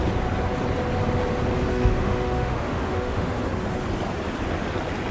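Small mountain stream cascading over rocks close to the microphone: a steady, loud rush of water.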